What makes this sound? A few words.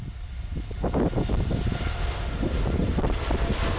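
jet airliner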